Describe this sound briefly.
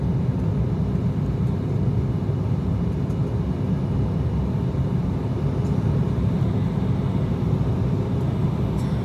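Steady cabin drone of an Embraer E175LR climbing after takeoff, from its two GE CF34-8E turbofan engines, heard inside the cabin over the wing. A faint high whine sits above the low drone.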